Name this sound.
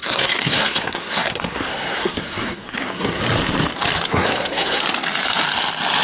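plastic bag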